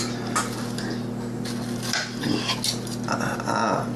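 Knife and fork clinking and scraping on a plate while cutting baked chicken, with a few sharp clinks, the loudest about halfway through.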